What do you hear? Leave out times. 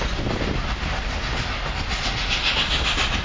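Narrow-gauge steam train heard from a moving open car.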